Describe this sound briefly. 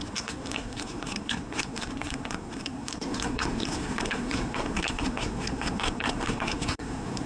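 Close-miked chewing and wet mouth sounds from eating soy-marinated raw stone crab with rice.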